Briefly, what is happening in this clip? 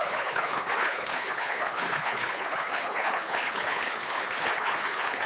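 Studio audience applauding steadily, a crowd of people clapping their hands.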